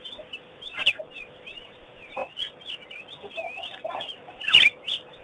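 Several wild birds calling, with quick chirps and short whistles scattered throughout and one louder, sharp call about four and a half seconds in.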